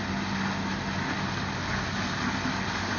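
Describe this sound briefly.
Broussard 223 double-row whole-stalk sugarcane harvester running with a steady low hum, growing steadily louder as it approaches through standing cane.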